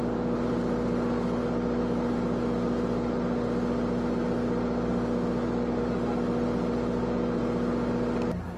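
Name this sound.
boat engine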